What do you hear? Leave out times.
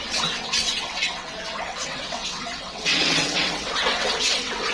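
Donuts deep-frying in hot oil.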